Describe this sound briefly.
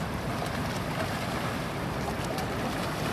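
Steady wash of open sea water with wind on the microphone and faint scattered splashes.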